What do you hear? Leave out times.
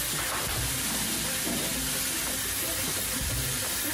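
Slices of meat sizzling on a flat electric griddle, a steady frying hiss.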